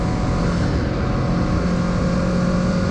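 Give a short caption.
Kawasaki Z650's parallel-twin engine running steadily under way, its pitch drifting a little up and down with the throttle, over a continuous rush of road and wind noise.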